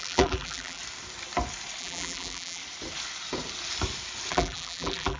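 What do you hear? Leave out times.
Marinated chicken and onions sizzling in a hot non-stick pan while a slotted spatula stirs them, knocking and scraping against the pan at irregular intervals over a steady frying hiss.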